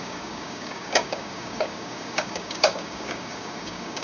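Sharp plastic clicks and snaps from the underhood fuse and relay box as its plastic cover is fitted and pressed shut. About six irregular clicks, the loudest about three seconds in.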